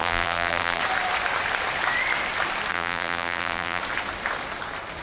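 Audience applauding steadily, with a few faint voices mixed in; the applause tapers off a little near the end.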